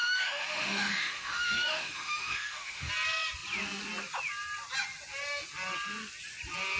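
A flock of birds calling, many short repeated calls overlapping throughout.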